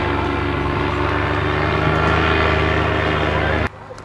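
Steady low mechanical hum of a motor, even in pitch and level, cutting off abruptly just before the end.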